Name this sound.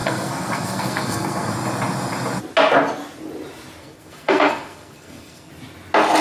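pottery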